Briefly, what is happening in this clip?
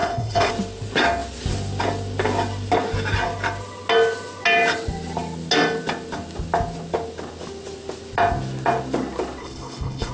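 Metal spoon scraping and knocking against the bottom and sides of an aluminum pot while stirring onions, bell pepper and celery fried down with roux and tomato paste, over a faint sizzle.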